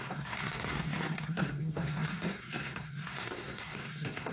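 Podi idli cubes being stirred and tossed with a steel ladle in a steel kadai over high heat. The ladle scrapes and taps the pan again and again over a steady sizzle of hot oil and ghee, as the idli is fried until crisp.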